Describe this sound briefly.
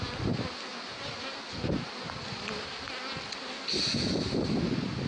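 Honeybees buzzing in numbers around open hives: calm foraging at the hive entrances, with no robbing. Irregular low bumps of handling or wind on the microphone come and go.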